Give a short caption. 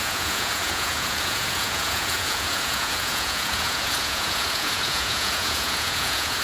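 Heavy rain pouring onto floodwater, a steady dense hiss of splashing with no let-up.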